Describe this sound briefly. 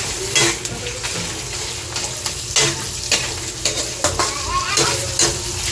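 Shredded chicken frying in a wok with a steady sizzle.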